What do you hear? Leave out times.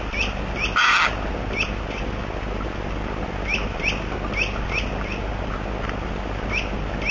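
Small birds calling with short, high chirps, repeated at irregular intervals and often in quick runs.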